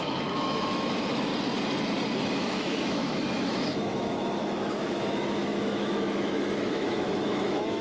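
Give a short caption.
Air-horn blasts from radio-controlled model trucks' sound modules over a steady din of crowd chatter and running model trucks.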